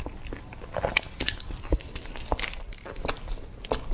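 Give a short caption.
A person biting into and chewing a soft glazed cake doughnut close to a clip-on microphone, with many small mouth clicks throughout.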